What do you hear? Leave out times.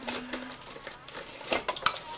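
Plastic packaging crinkling, with irregular sharp clicks and crackles, as hair-product bottles are unwrapped and opened by hand.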